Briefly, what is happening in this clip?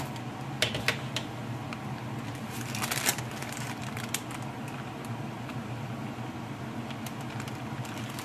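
Baking paper crinkling and rustling in several short bouts as it is handled and slid over a metal baking tray.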